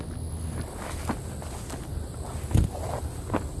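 Footsteps through tall grass and weeds: several separate steps, with one heavier thump a little under three seconds in.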